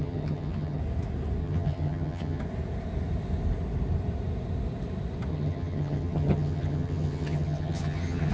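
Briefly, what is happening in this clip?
Car driving along, heard from inside the cabin.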